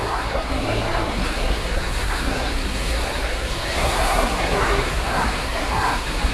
Walked through the underpass from the station platform to station exit, Binaural recordings, Zoom H4n+ Soundman OKM II
Yilan County, Taiwan, November 2013